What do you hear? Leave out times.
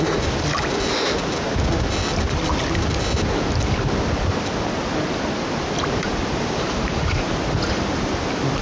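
Long-handled scoop net splashing in shallow pond water.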